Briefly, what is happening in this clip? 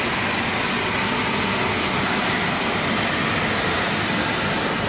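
Continuous carbonization plant running steadily: a drone and hiss from its motors and screw conveyors as charcoal powder discharges, with a faint steady high whine.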